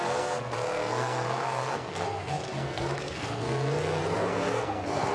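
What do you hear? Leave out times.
Demolition derby pickup truck engines revving hard, their pitch repeatedly rising and falling as the trucks drive and ram each other, over a steady wash of noise.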